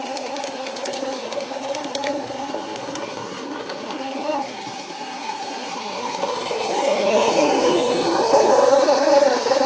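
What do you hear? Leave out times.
Factory-fitted DCC sound decoder in an Accurascale Deltic model locomotive playing the Napier Deltic diesel engine sound through its onboard speaker as the train runs, a steady drone with several held tones.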